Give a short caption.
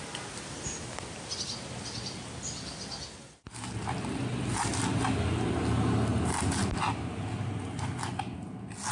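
Kitchen knife chopping Batak onions (lokio) and their green tops on a plastic cutting board: irregular sharp taps over a steady low hum.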